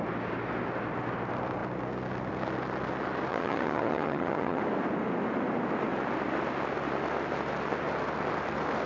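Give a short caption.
Honda Rebel 250's parallel-twin engine running steadily while riding at speed, under loud rushing wind and road noise on the microphone.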